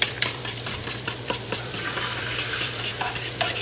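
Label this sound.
frying sausage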